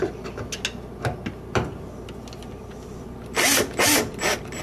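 Power screwdriver driving a screw in two short bursts a little past halfway, with a few lighter clicks and runs before and after.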